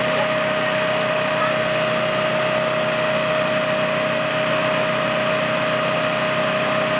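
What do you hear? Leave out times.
Small engine running steadily at an even pitch.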